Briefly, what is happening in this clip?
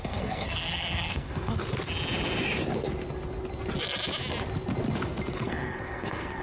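A flock of goats bleating, several wavering calls one after another.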